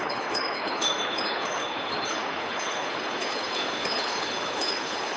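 Closing texture of an ambient track: a soft, steady wind-like hiss with sparse, high tinkling chimes scattered through it.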